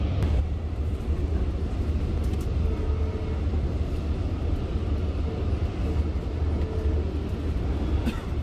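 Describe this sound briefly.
Steady low rumble inside a moving Long Island Rail Road commuter train carriage.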